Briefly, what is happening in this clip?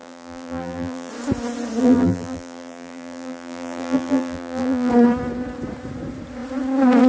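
Many honeybees buzzing in a steady hum, with the pitch of single bees wavering up and down as they fly close past. There are a few short knocks.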